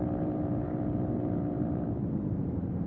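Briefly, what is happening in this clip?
Honda PCX150 scooter's single-cylinder engine running at a steady cruise over low wind rush.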